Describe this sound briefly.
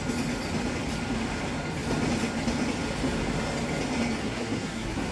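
Freight train's autorack cars rolling past close by, steel wheels running on the rail.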